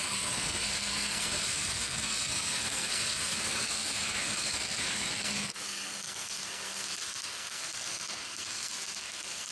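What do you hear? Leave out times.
N scale model locomotives running along the track close to the microphone: a steady hissing whir of the small motors and wheels on rail with a faint low hum.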